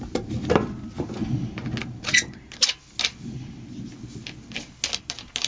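Irregular clicks, knocks and rustling as yellow polyethylene-coated copper gas tubing is handled and worked by hand, with a sharper knock a little past two seconds in.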